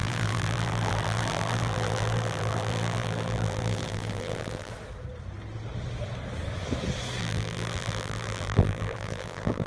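RAM pickup truck's engine droning steadily as the truck drives through a muddy field, then fading about four and a half seconds in as it pulls away. Wind buffets the microphone throughout.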